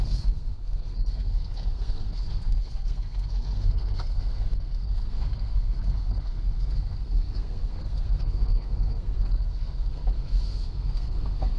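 Car driving slowly along a rough gravel lane, heard from inside the cabin: a steady low rumble from the tyres and running gear.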